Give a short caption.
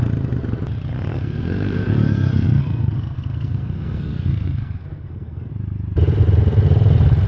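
Small dirt bike engine running as the bike pulls away in first gear and rides slowly off, growing fainter.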